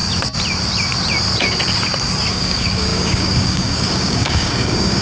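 Steady high-pitched insect chirring in a field, with a few faint short chirps and a few sharp clicks.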